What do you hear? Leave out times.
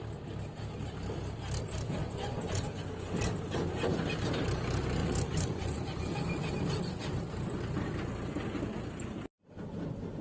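Mahindra 585 DI tractor's four-cylinder, 50 hp diesel engine running steadily while pulling a fully loaded trolley, with rattling from the rig.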